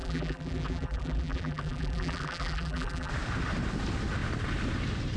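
Wind buffeting the microphone of a moving skier's action camera as a low, uneven rumble, over the steady hiss of skis sliding across snow.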